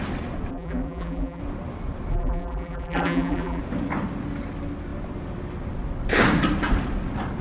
herne-wanne - schrottverladung am rhein-herne-kanal